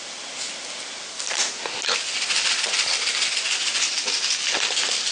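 Small plastic topping packet shaken over a plate of noodles: a couple of clicks about a second in, then a run of faint small crackles until near the end.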